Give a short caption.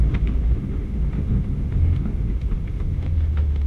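Subaru Baja driving on a rough dirt forest road, heard from inside the cabin.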